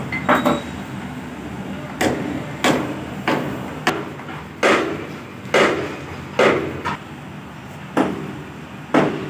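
Brass test sieve knocked and shaken against an aluminium tray during hand sieving of plaster sand: about a dozen sharp metallic knocks at uneven intervals, each ringing briefly.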